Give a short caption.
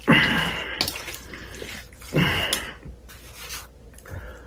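Eating from a stainless steel bowl of pasta: a fork scraping and clinking against the bowl, with chewing and breaths, in short irregular bursts.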